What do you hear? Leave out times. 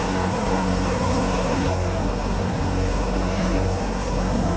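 Small passenger motorboat's engine running steadily with a constant hum.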